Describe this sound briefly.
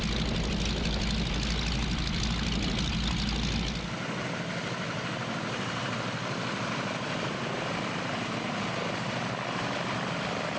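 T6 Harvard's nine-cylinder Pratt & Whitney Wasp radial engine and propeller running steadily at low power.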